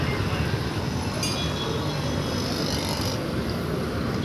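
Busy road traffic: a steady din of passing vehicle engines, auto-rickshaws and cars among them. A high-pitched tone joins for about two seconds near the middle.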